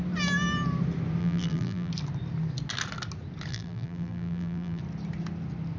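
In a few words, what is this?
cat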